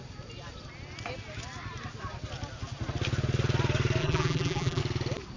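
A motorcycle engine running close by, its low, fast pulsing much louder from about two and a half seconds in and dropping away shortly before the end.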